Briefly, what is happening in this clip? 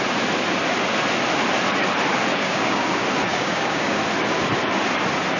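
Steady, even rushing ambience of a seaside resort: distant surf breaking along the beach, with no single sound standing out.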